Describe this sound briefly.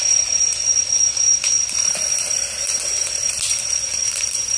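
Beef omasum grilling on a wire mesh over charcoal in a shichirin.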